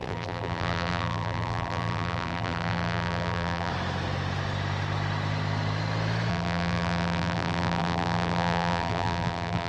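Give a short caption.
Car engine running at low speed.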